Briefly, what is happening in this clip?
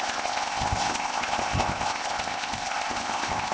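Janome Secio 8200 sewing machine running fast, stitching free-hand embroidery while the hoop is guided by hand.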